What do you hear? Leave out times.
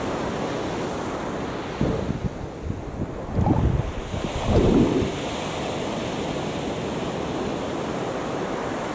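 Ocean surf washing in long swells.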